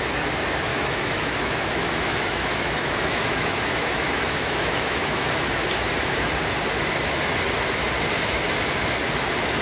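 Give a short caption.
Heavy rain with hail pouring down in a hailstorm: a dense, steady hiss with a few faint scattered ticks.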